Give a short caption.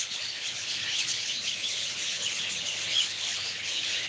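Lovebird chicks squealing and chirping, high-pitched, dense and continuous, as they are fed formula from a syringe.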